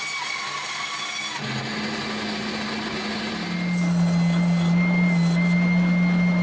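Woodworking power tool running steadily with a motor hum over a hiss. The hum shifts pitch about one and a half seconds in and grows louder and stronger about three and a half seconds in.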